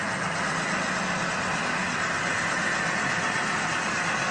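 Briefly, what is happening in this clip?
HO scale model diesel locomotive hauling a passenger train along the track: a steady engine-like running hum that grows slightly louder as the train approaches.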